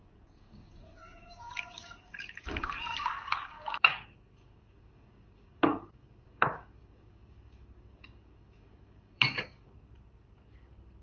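Water poured from a small glass jug into a glass bowl of fenugreek seeds for about three and a half seconds, ending in a sharp glass clink. Two short knocks follow a couple of seconds later, and a single sharp click near the end.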